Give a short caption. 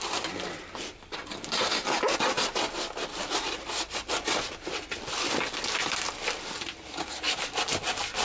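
A parcel being unwrapped by hand: a knife cutting through plastic wrap and packing tape, cardboard box flaps being pulled open, and bubble wrap crinkling, in irregular bursts of crinkling and tearing.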